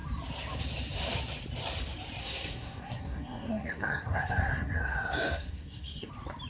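A rooster crowing faintly in the background, its call ending in a long held note about halfway through.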